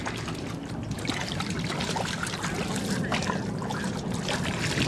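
Water splashing and trickling as a hand-held piece is dipped and worked in the water beside a boat's hull: a busy stream of small irregular splashes.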